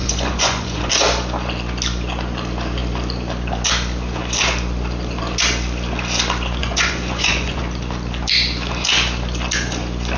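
Close-up eating sounds of a person biting and chewing corn on the cob coated in seafood-boil sauce, with short sharp mouth clicks at irregular intervals, about one a second.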